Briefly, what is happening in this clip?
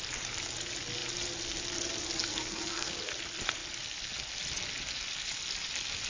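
Bass fillets frying in garlic-herb butter in a stainless skillet, with a steady sizzle. A few light clicks come from the slotted spatula touching the pan.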